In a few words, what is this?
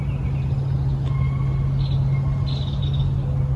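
bird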